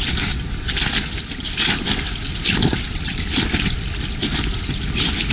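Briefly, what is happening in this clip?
Meltwater trickling and running over and under the ice of a frozen creek and waterfall.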